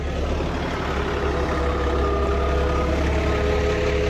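John Deere tractor engine running steadily with a constant hum and whine, growing a little louder over the first couple of seconds.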